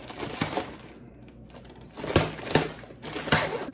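Plastic wrapper of an Oreo cookie pack crinkling as it is torn open and pulled apart, in several bursts of rustling, the loudest in the second half.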